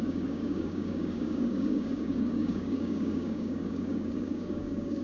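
Steady rumble of a car being driven, with engine and road noise heard from inside the cabin.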